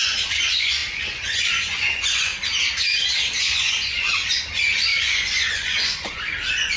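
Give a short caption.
Newborn hamster pups squeaking over and over in short, high, chirping cries, with the light rustle of dry sunflower-seed husks as the mother moves through the bedding.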